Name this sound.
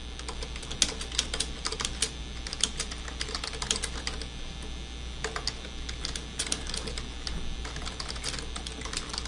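keyboard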